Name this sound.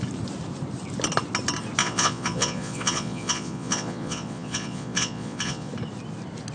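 metal clinking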